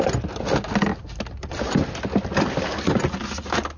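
Hand rummaging in a plastic bucket of tools, zip ties and a plastic bag to pull out a pair of clip pliers: irregular clinks and clatters with rustling, one sharp knock about halfway through.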